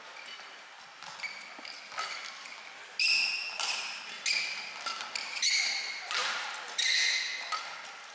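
Badminton rally: the shuttlecock is struck back and forth with rackets, each hit a sharp, ringing ping off the strings. The hits come roughly every two-thirds of a second and grow much louder about three seconds in.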